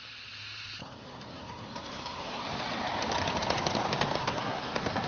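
Steady high steam hiss from a standing 1/8-scale live-steam Pennsylvania K4sa locomotive, cut off about half a second in by the rush of the locomotive passing close at speed. It grows louder, with rapid sharp clicks of the wheels running over the track.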